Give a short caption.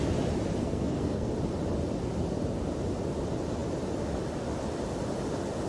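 Ocean surf breaking on a sandy beach.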